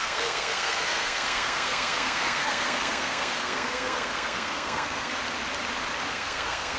Skwer 1 Dywizji Pancernej WP, Warszawa, Pologne - Multimedialne Park Fontann (b)
Multimedialne Park Fontann (b), Warszawa